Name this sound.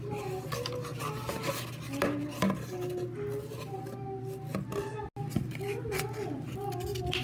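scissors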